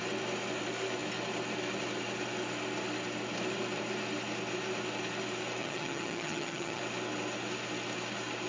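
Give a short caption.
South Bend 13-inch metal lathe running steadily under power, with an even mechanical hum while a shallow oil relief is turned into the handwheel shaft.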